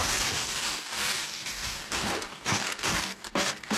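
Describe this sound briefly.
Rummaging through rubbish bags in a dumpster: bags rustle and crinkle, and items knock and clatter as they are shifted and tossed, with a few sharper knocks.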